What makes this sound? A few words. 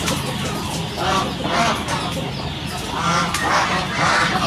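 poultry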